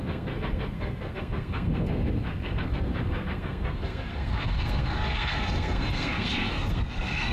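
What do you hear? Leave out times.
Industrial steam locomotive working hard with a train.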